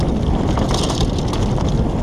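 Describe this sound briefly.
Downhill mountain bike rattling and its knobby tyres crunching over loose rock and gravel at speed, with many sharp knocks from hitting stones.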